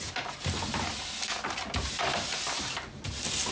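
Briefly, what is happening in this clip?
Paper rustling and hands rubbing over a large sheet of release paper as it is smoothed flat on a diamond-painting canvas.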